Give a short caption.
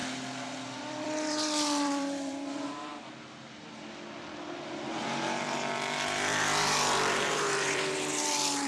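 Race car engines at speed, several cars passing one after another, each engine note rising and falling in pitch as it goes by, with loud swells between quieter moments.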